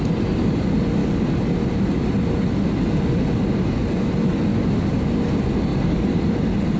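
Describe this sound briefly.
Airbus A320neo's Pratt & Whitney PW1100G geared turbofan engines running steadily: an even, unchanging rumble with a constant humming tone over it.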